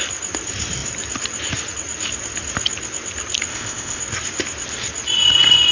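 Fingers mixing rice and curry on a paper plate: soft squelching with scattered small clicks. Near the end comes a louder stretch of hiss with a thin whistling tone, and a steady, finely pulsing high trill runs underneath throughout.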